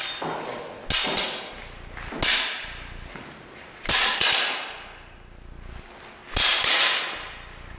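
Arming swords clashing in sparring: about six sharp blade strikes, several in quick pairs, each trailing a long echo in the gymnasium.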